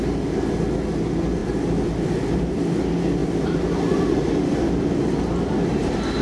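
Stockholm Metro C14 train heard from inside the carriage while running along the track: a steady low rumble of wheels and running gear.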